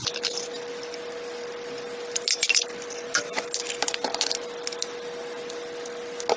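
Stampin' Up word window punch cutting through card stock: a cluster of sharp clicks about two seconds in, then one sharp click and lighter tapping as the punch is handled. Near the end come two small clicks as a glue bottle is opened.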